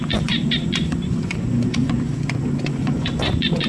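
Small birds chirping, short high calls repeated many times, with a few sharp clicks mixed in.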